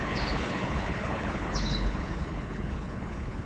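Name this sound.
bird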